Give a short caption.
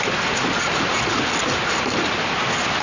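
Steady rain falling: an even hiss with scattered faint ticks and taps.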